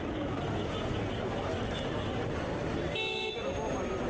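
Crowd voices and street traffic noise, with one short vehicle horn honk about three seconds in.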